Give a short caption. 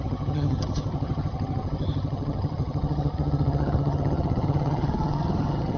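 Suzuki Gixxer single-cylinder motorcycle engine running while being ridden.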